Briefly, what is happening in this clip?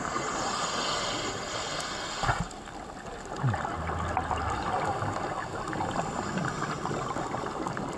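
Underwater ambience picked up through a camera housing: a steady rushing water noise.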